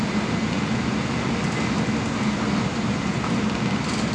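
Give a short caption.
Shinkansen bullet train running at high speed, heard from inside the passenger car: a steady, even rumble with its weight low in pitch.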